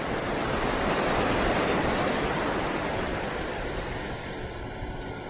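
Ocean surf washing in, swelling about one and a half seconds in and then ebbing away.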